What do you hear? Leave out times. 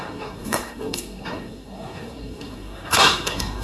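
Cardboard box of an Apple 20W USB-C charger being opened by hand: paperboard rubbing and scraping, broken by sharp clicks and snaps.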